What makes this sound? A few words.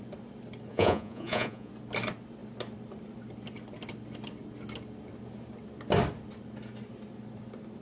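wire connector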